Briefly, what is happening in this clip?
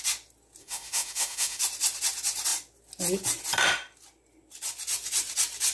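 Raw potato being hand-grated on a metal grater.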